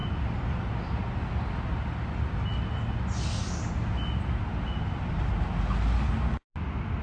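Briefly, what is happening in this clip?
Steady rumble of heavy trucks and traffic at a highway roadworks site.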